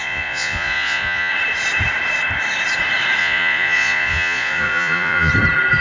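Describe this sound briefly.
Film soundtrack: a steady high-pitched drone made of several held tones, with short low thumps at irregular intervals underneath.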